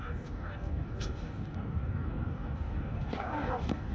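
Tennis ball hit hard by racket strings: two sharp pops about half a second apart near the end, over a steady low rumble and faint voices.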